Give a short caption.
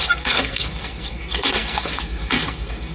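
A machete chopping into the decayed wood of a jackfruit log.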